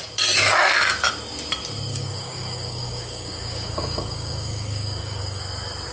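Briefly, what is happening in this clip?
Metal spoon clinking and scraping against an earthenware mortar as a fruit salad is tossed and mixed, in several clusters of quick clicks with pauses between them.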